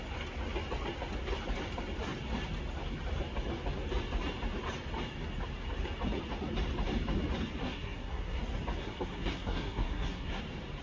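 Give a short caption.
Train running past at a station, a steady heavy rumble of wheels on the rails.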